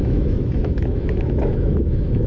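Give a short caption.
Cyclocross bike ridden fast over grass: steady wind noise on a handlebar-mounted camera mixed with the low rumble of the tyres.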